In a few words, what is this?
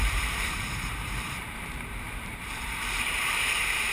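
wind noise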